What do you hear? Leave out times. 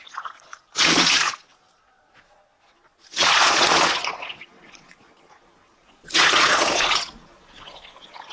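Steel shovel scraping and chopping into hard, dry, powdery dirt in a string of short strokes.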